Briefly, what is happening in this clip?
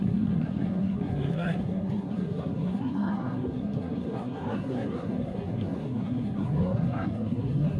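Spectators' voices, with scattered calls and shouts, over a steady low drone.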